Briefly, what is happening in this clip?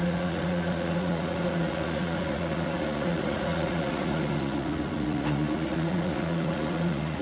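Large mining excavator's diesel engine running steadily under load while digging, its drone sagging briefly in pitch a few times as the load comes on.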